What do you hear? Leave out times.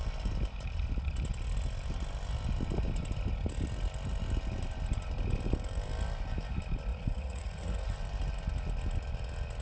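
Paramotor engine and propeller running, its pitch rising and falling as the throttle is worked while the pilot gets ready for and begins a forward launch.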